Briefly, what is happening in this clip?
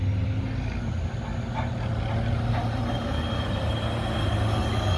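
Tractor engine running hard under load while dragging a weight-transfer pulling sled down a dirt track. It is a steady deep drone.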